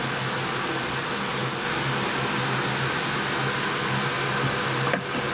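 Steady whir of a kitchen ventilation fan with a low, even hum.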